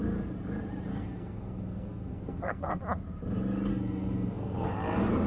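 Quad (ATV) engine running under way, with three short sharp sounds about halfway through. The engine then picks up and is loudest near the end.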